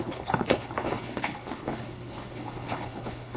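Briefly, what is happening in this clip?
A puppy working a plastic treat-puzzle toy with its nose: scattered light plastic clicks and knocks as the blue cylinders are pushed and turned on their frame.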